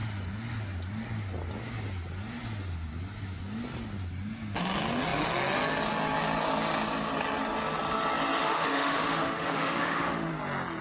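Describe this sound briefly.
Cars spinning donuts and doing burnouts: engines revving hard with the pitch swinging up and down over and over, over a wash of tyre squeal.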